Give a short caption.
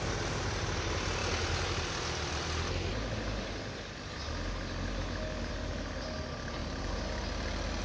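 Diesel engines of a JCB backhoe loader and a farm tractor running, a steady low engine drone that shifts and dips briefly a few times.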